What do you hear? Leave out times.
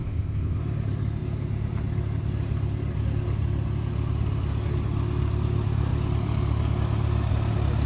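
Antique farm tractor engines running steadily as a parade of tractors drives past.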